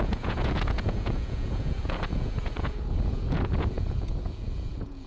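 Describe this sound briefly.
Wind buffeting the microphone of a camera mounted on a moving bicycle, with low road rumble and many sharp knocks and rattles from the mount.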